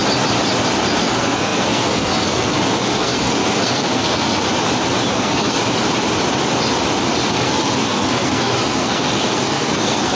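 Rushing water of a fast, swollen river in spate, a steady loud noise close by.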